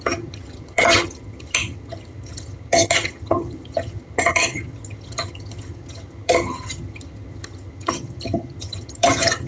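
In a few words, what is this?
spoon and bowl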